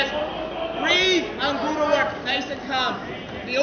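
Men's voices shouting and calling out across a large hall, distinct from the close commentary.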